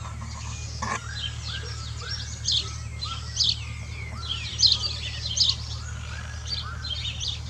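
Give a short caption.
Many birds chirping and calling at once in a dense, continuous chorus of short high notes, over a steady low hum.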